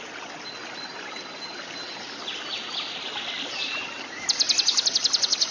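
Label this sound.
songbird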